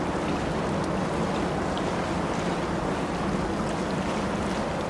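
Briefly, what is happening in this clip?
Steady harbourside ambience: a constant wash of water and light wind.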